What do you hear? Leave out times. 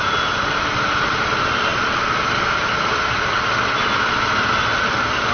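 Steady traffic noise of idling motorcycles and vehicles at a junction.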